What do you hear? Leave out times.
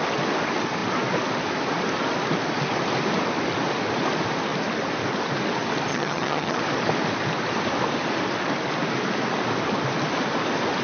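Steady rushing noise of rippling estuary water, with wind on the microphone.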